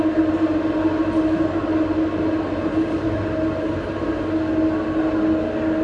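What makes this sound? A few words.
machine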